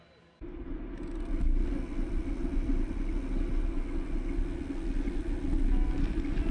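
Wind buffeting the camera microphone while cycling along a paved path: a loud, steady rumble that starts abruptly under half a second in.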